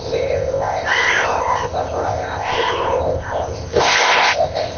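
Cat meowing three times, each call rising and then falling in pitch, followed by two short, loud bursts of hiss-like noise near the end.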